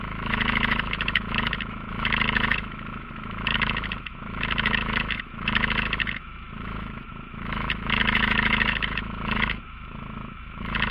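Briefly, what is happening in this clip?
ATV engine idling steadily.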